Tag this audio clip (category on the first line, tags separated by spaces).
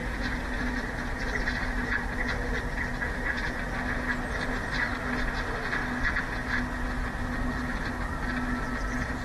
Soundscapes > Nature
soundscape Dendrophone field-recording sound-installation natural-soundscape raspberry-pi artistic-intervention phenological-recording nature weather-data alice-holt-forest modified-soundscape data-to-sound